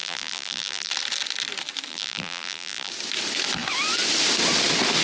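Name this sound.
falling tree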